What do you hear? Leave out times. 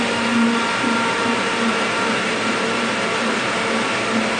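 Vitamix high-speed blender running steadily at full speed, churning a thick avocado, cashew and cacao pudding mixture.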